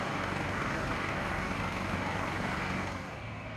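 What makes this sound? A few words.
boat engine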